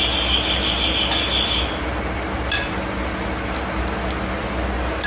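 Metal spoon scraping and clinking against a plate while mixing noodles, with a few sharp clinks spread through, over a steady low background hum. A faint high whine stops about one and a half seconds in.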